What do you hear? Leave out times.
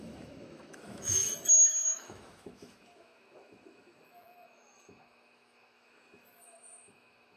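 Electric commuter train running on the rails, with wheel rumble and clatter and a changing motor whine.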